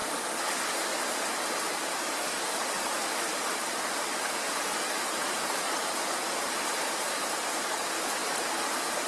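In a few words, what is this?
stream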